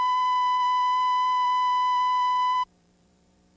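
Steady, high test tone on a video tape's countdown leader, running loud and unchanging, then cutting off suddenly a little over two and a half seconds in.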